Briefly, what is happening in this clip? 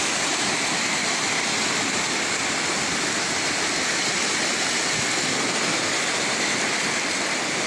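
Muddy floodwater rushing down a river in spate, a steady, loud rush of churning water.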